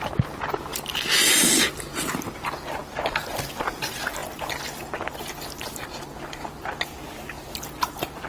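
A person eating spicy mixed ramen noodles (bibim-myeon) with chopsticks: one loud slurp of noodles about a second in, otherwise chewing with many small wet clicks.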